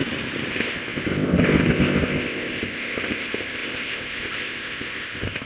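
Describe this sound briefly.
Ground firework fountain burning with a steady hissing spray of sparks.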